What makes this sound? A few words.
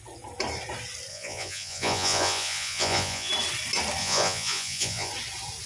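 frying food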